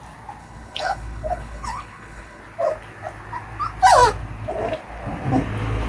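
25-day-old puppies giving a scatter of short, high-pitched yips and whines while playing. The loudest call comes about four seconds in and slides down in pitch.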